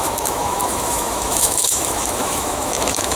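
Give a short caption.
Outdoor ambience with birds, and scattered clicks and soft scrapes from a garden fork lifting elephant garlic out of soil.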